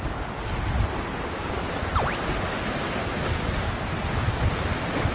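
Strong wind buffeting the microphone in gusts over the wash of sea waves breaking on a rocky shore.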